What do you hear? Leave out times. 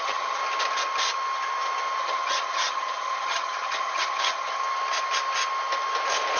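MIG welder putting tack welds on steel plate: short bursts of arc crackle come and go.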